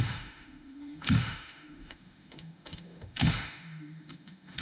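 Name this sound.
nail gun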